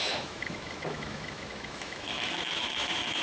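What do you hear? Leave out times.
A vape being hit.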